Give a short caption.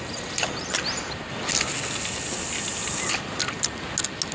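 Spinning reel being cranked while a lure is fished in.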